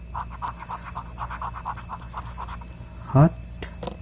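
Scratching the latex coating off a lottery scratch-off ticket, in quick repeated strokes, several a second.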